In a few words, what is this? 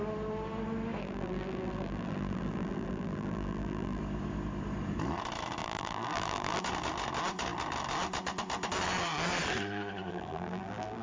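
rally car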